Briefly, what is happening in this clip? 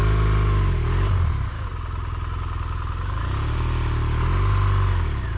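BMW adventure motorcycle engine revved up and down over and over as the bike churns through deep mud, the rider working the throttle to pull it free of being bogged.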